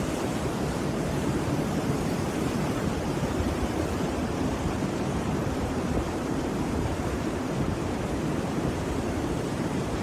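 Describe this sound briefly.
Rough sea surf breaking and washing up a beach: a steady, unbroken rush of noise.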